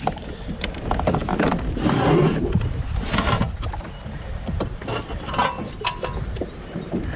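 Scattered knocks and taps against a plastic fishing kayak as a catch is handled, with two short rushes of noise about two and three and a half seconds in.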